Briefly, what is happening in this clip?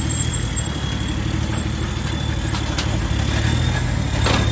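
A diesel engine running steadily at low revs.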